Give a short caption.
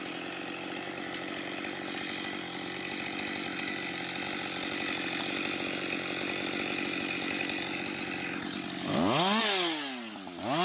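Husqvarna 560XP two-stroke chainsaw revving to full throttle in short bursts, each rising and falling in pitch.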